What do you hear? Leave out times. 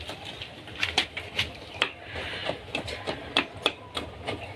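Wooden cooking stick mashing boiled potatoes and vegetables (mukimo) in a metal pot.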